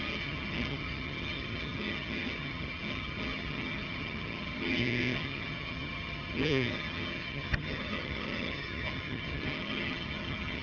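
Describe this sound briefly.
KTM 200 XC two-stroke single-cylinder dirt bike engine revving up and down over and over as it is ridden up a rocky trail.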